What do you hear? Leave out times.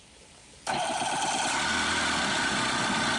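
Yamaha/Mariner 40 HP two-stroke outboard.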